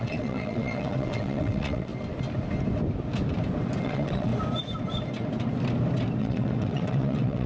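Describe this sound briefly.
Miniature ride-on railway train running along the track: a steady rumble of wheels on rail, with irregular clicks as they pass over rail joints.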